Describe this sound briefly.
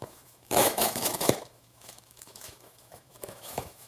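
A large cardboard shipping box being handled and opened.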